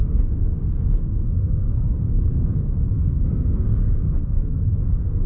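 Steady low rumble of a car driving along a wet street, heard from inside the moving vehicle, with a slight swell about three and a half seconds in as a pickup truck passes alongside.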